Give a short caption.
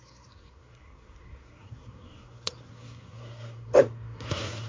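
A bike riding an asphalt pump track.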